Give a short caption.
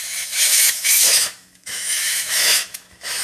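Compressed-air duster spraying in about six short blasts of loud hiss, its straw aimed into a hair dryer's fan and motor assembly to clear out dust.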